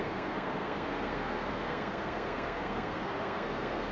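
Steady roar of jet aircraft noise across the airport apron, even and unbroken, with no single event standing out.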